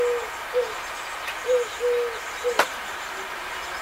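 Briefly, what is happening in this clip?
Eurasian collared dove cooing.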